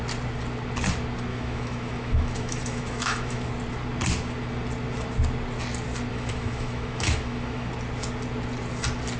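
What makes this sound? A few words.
trading cards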